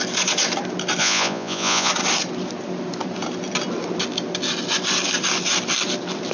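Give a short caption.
Paring knife peeling an apple in a spiral.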